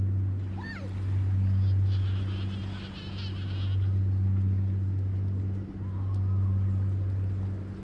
Mogan, Gran Canaria, on a beach
Lomo Quiebre, Las Palmas, Spain